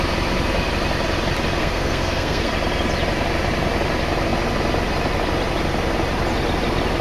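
Steady outdoor background noise: an even hiss with no distinct events, which cuts off abruptly at the end.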